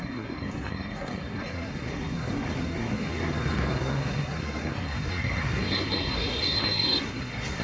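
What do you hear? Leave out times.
Road traffic in a busy intersection.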